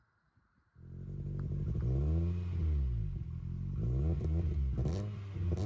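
1998 Toyota Corolla's four-cylinder engine revved repeatedly, starting suddenly about half a second in, its pitch climbing and falling back several times.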